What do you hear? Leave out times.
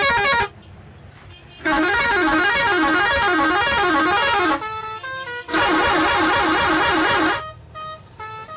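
Truck horn sounding four long, loud blasts of several tones at once, the pitch wavering in a warble, with short gaps between them; after the last blast a quieter string of changing tones follows, like a short tune.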